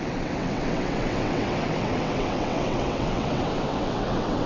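Ocean surf washing in a steady, even rush.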